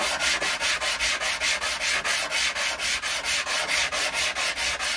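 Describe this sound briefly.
A metal part of a Stanley bullnose plane rubbed back and forth on a sheet of abrasive paper in fast, even strokes, a rasping scrape: lapping the part flat.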